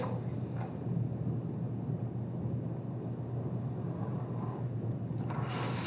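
A steel ruler slides across a sheet of drafting paper, with a short rub at the start and a louder, longer scrape near the end as it is pushed up the sheet. A steady low hum sits underneath.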